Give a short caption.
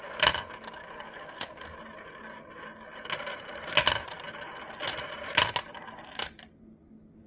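Glass marbles rolling and clattering through a clear plastic marble run.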